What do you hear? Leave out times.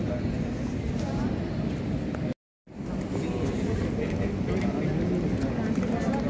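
Indistinct voices of people talking over a steady rumbling outdoor noise.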